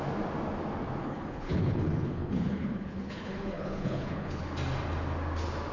on the entrance of the corridor from the part towards the steet trafic. Favourite sounds of Prague